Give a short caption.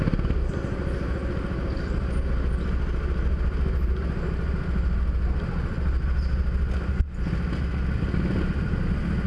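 Go-kart engine heard from on board, running steadily as the kart is driven round the track.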